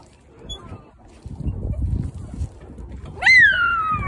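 A young child's high-pitched squeal near the end: one loud call that jumps up and then slides down, after a faint low rumble.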